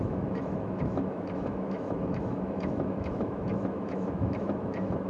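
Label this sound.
ratchet wrench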